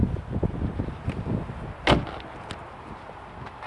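Car door shut with one solid thud about two seconds in, after a second or so of rustling and low knocks.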